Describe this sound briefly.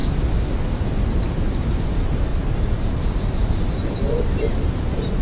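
Wild birds calling, heard through a trail camera's microphone over a steady hiss.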